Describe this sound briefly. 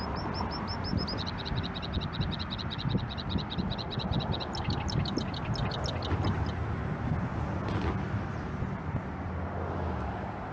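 Birds trilling over a steady background of road traffic.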